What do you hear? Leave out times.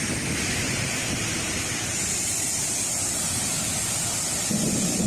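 Heavy rain falling steadily, with traffic passing on the wet road.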